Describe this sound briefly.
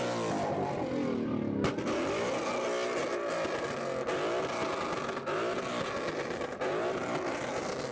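A performance car engine revving hard in repeated bursts against a two-step launch limiter.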